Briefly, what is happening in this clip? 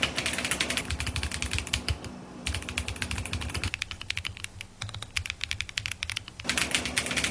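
Continuous fast typing on a KBDcraft Adam mechanical keyboard with a Lego-brick housing, lubed linear switches (Switch S² Engine) and dual-shot keycaps, its stabilizers given extra Permatex grease.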